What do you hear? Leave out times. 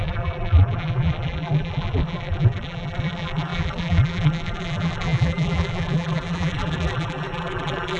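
Airbus A330-200F freighter's jet engines on landing.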